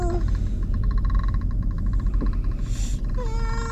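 A young child's voice in drawn-out, wordless sounds: a short falling whine right at the start, then a long, slowly falling whine starting near the end.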